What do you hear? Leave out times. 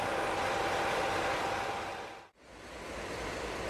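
Diesel train engine idling steadily while the train stands.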